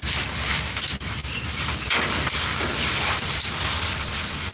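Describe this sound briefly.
Hammock fabric rustling as it is bunched up and packed away. Several short sharp clicks and crackles come through it, over a low steady hum.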